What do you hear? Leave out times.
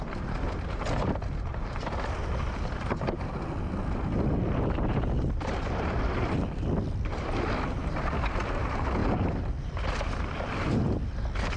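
Mountain bike riding fast down a dirt and gravel trail: wind buffeting the action camera's microphone, tyres rolling over dirt and stones, and short knocks and rattles as the bike goes over bumps.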